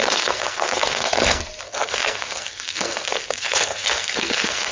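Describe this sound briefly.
Plastic stretch film and bubble wrap of a parcel crinkling and rustling as it is handled and cut open, with some tearing.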